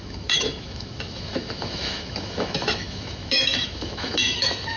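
Silverware clinking and scraping on a plate as a diner eats: a few sharp metallic clinks, one about half a second in and a cluster of three near the end.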